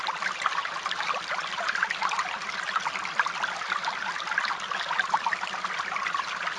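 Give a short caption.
Steady running water, like a small stream trickling, with many fine splashes and no change or pause.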